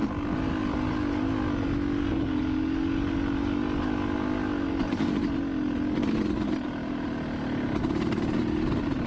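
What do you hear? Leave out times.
Dirt bike engine running as it is ridden along a dirt singletrack, its pitch rising and falling with the throttle. A few sharp knocks and clatter from the bike are mixed in.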